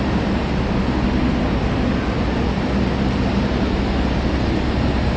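Steady city street noise picked up by a phone's microphone while walking: an even rush with a low, constant hum underneath. The texture shifts slightly just before the end.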